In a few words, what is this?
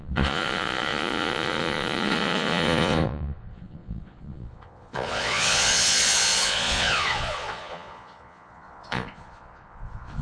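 power saw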